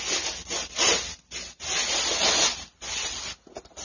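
Wrapping paper and tissue paper rustling and crinkling in several bursts with short pauses, as a gift-wrapped parcel is torn open and unpacked.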